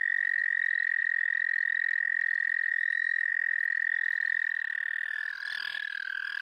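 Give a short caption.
A chorus of American toads giving long, steady, high trills.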